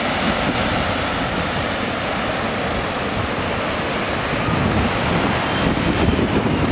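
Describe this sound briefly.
Ocean surf breaking on a rocky shore.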